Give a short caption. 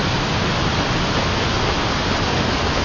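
Tad Yeuang waterfall and the rapids above it rushing steadily, an even wash of water noise.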